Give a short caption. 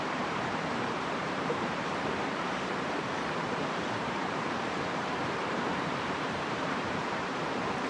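Mountain stream running over shallow riffles and rocks: a steady, even rush of flowing water.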